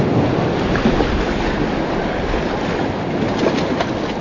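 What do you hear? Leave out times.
Sea waves washing on the shore.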